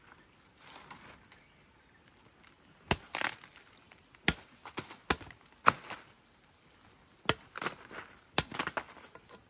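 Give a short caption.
Machete blade chopping into bamboo.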